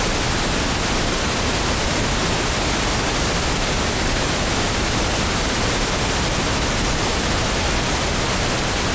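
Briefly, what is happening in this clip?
Pink noise test tone: a steady, even hiss spread across the whole frequency range, fuller in the lows than white noise, without any change.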